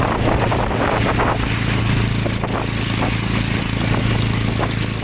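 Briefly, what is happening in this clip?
An engine running steadily with a low hum, broken by several abrupt cuts.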